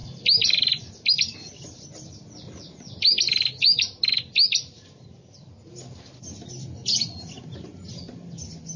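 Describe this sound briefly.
Female prenjak calling actively.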